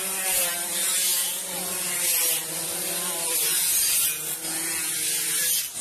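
A pack of racing pasolas (motor scooters) accelerating hard past on a dirt track just after the start, engines revving high and shifting in pitch. There are louder rushes as riders go by, about two and three and a half seconds in.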